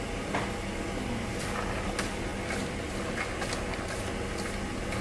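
Soaked chickpeas and split pulses rustling and clicking as a gloved hand tosses them with herbs in an aluminium colander, over a steady background hum.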